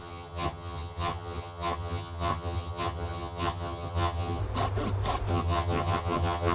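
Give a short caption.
Silky Gomboy 240 folding saw cutting through a sweet gum branch about three inches thick, its teeth biting on the pull stroke only.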